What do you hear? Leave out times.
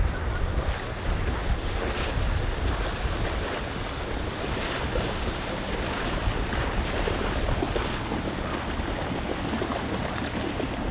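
Boat wake washing and splashing along a canal bank.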